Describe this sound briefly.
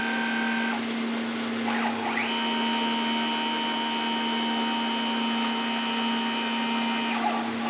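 Home-made 3-axis CNC mill running a chamber-fluting program.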